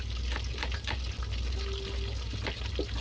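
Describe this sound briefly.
Kitchen knife slicing garlic cloves and shallots on a plastic cutting board.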